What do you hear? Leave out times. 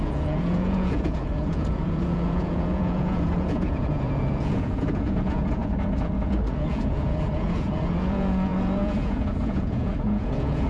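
Subaru Impreza N11 rally car's turbocharged flat-four, heard from inside the cabin, driven hard through the gears on a snow stage. The revs climb and drop again at each gearchange.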